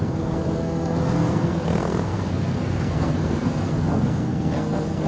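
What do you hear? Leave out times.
A pack of motorcycles on a freeway: a steady engine drone from the bike carrying the camera, with the engines of nearby bikes revving up and down over it as riders lift into wheelies.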